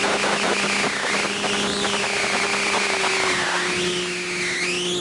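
Electric motor and propeller of an FPV aircraft, heard through its onboard camera: a steady hum under a whine that rises and falls several times with the throttle and climbs sharply near the end, over a rush of wind noise.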